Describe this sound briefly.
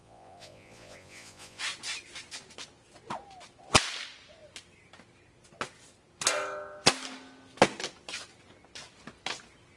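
Homemade paracord bullwhip cracking again and again: a string of sharp, loud cracks with smaller snaps between them.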